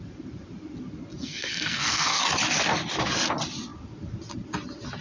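A paper page of a picture book being turned: a rustling swish lasting about two seconds, followed by a few faint clicks.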